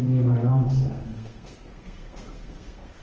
Synagoge, Dzierżoniów, Polen - into the Synagogue
on the way into the synagogue, we are passing a christian church service. As Rafael told us, the place is open to everybody.
(Sony PCM D50)
21 October, ~12:00